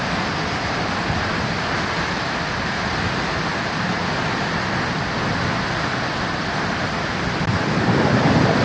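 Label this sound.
rain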